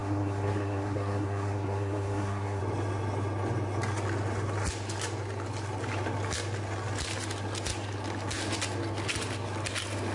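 Electric meat grinder's motor running with a steady low hum. From about three and a half seconds in, a run of sharp cracks and crunches as the small coloured ice-cream-cone cups are caught by the feed screw and ground up.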